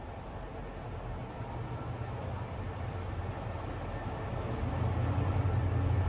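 State Railway of Thailand diesel locomotive hauling a passenger train into the station, its deep engine rumble growing steadily louder as it approaches and stepping up clearly about five seconds in.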